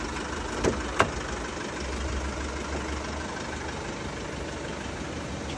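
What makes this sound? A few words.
truck engine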